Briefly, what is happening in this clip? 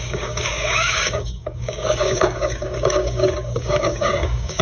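Handling noise of a ribbon being tied around a tin can: the fabric rubbing and rustling, with several sharp knocks as the can is moved on the tabletop.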